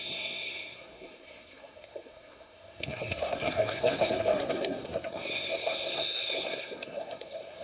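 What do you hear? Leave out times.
Scuba diver breathing underwater through a regulator.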